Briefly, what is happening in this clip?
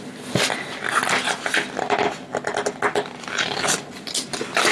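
Pages of a large softcover book being turned and the book handled.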